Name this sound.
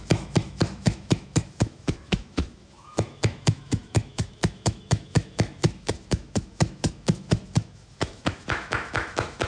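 head massage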